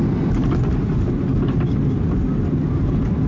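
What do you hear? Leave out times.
Boeing 737-800 touching down and rolling out on the runway, heard from inside the cabin.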